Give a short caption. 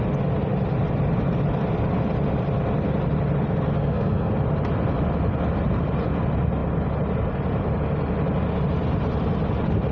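Steady road and engine noise of a car driving, heard from inside the cabin, with a steady hum.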